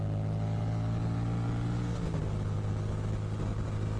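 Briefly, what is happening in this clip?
2006 Ducati Monster 620's air-cooled L-twin engine heard from the rider's seat while under way, with road and wind noise.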